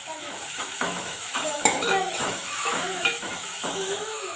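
A metal ladle scraping and clinking against a stainless steel pot, stirring sliced onions that sizzle as they fry in oil, with scrapes coming again and again.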